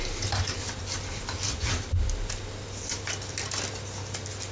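Scattered light clicks and taps of thin laser-cut basswood puzzle pieces being pushed out of their sheet and handled.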